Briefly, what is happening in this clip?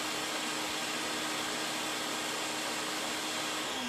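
Countertop blender running steadily at full speed, blending the red chile mixture for mole rojo.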